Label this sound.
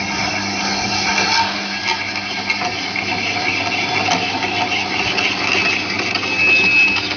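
wet grinder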